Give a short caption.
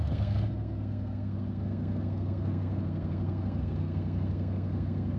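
Chrysler 360 (5.9 L) V8 idling high, around 2,000 rpm, and rough: the sign of a vacuum leak at the PCV valve.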